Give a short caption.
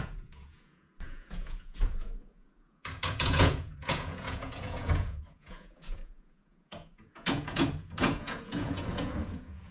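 Wooden drawers of a new hickory-faced kitchen base cabinet being slid in and out and knocked into place: a series of wooden knocks.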